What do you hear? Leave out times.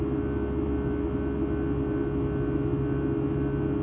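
Rolls-Royce RB211-535E4 turbofan of a Boeing 757-200 running steadily in flight, heard inside the cabin beside the wing as a loud, even rush with several steady humming tones.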